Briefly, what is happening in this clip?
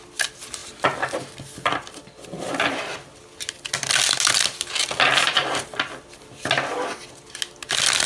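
A deck of matte-finish oracle cards being shuffled by hand.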